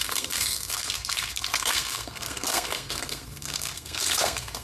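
Foil wrapper of a Panini Prizm football card pack crinkling as it is torn open and peeled back by hand, with irregular crackles throughout.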